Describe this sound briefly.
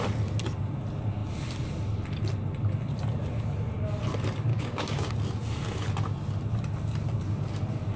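Crinkling, tearing and crunching from handling KFC fried chicken and its paper packaging.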